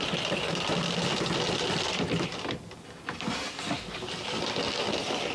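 Folding concertina divider screen in a caravan being pulled closed along its newly fitted ceiling track to test it, its gliders running along the track in a dense rattle of clicks for about three seconds. After a short pause comes a quieter stretch of sliding and clicking as the screen settles.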